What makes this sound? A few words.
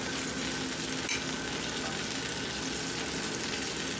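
sizzling chicken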